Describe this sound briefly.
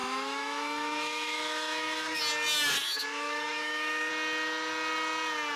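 Bosch POH 15-82 electric hand planer motor starting and running up to a steady high whine.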